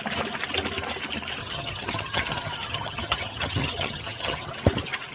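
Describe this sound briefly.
Chicken menudo in tomato sauce simmering in a nonstick frying pan on a gas burner, a faint steady bubbling and popping.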